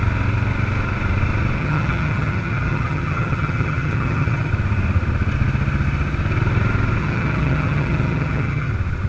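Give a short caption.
ATV (quad bike) engine running steadily under way, heard close up from on board.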